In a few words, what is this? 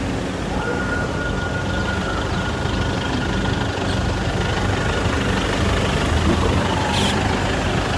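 vehicle engine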